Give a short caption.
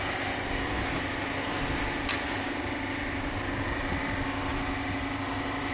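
Steady machine hum.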